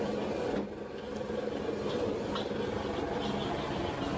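Metal ladle scraping and clinking in a wok of frying rice, over the steady loud roar of the gas wok burner.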